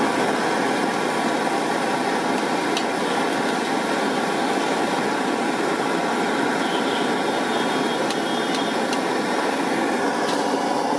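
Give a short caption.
Hot oil sizzling steadily as small mandeli fish deep-fry in a large iron kadai, with a couple of light clicks.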